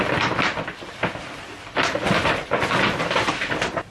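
Paper gift bag and wrapping being handled and rustled, in two bouts: one brief at the start, a longer one from about two seconds in.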